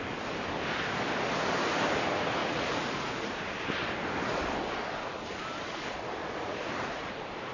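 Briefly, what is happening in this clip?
Small Mediterranean waves breaking and washing up a sandy beach.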